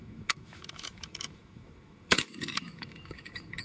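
A sharp metallic click about half a second in, then a single shot from a Catamount Fury II 12-gauge semi-auto shotgun a little past two seconds in, followed by several lighter metallic clinks.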